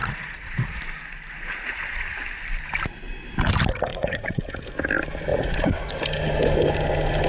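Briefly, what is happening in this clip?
Water gurgling and bubbling as heard underwater.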